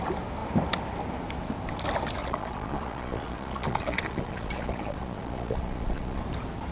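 Hooked crappie splashing at the water's surface beside a small boat: a few short splashes about one and a half and three and a half seconds in, over a steady low rumble of wind and water.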